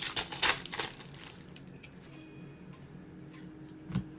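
Crinkling and rustling of trading-card pack wrappers and cards being handled, densest in the first second, then quieter, with a single sharp tap near the end.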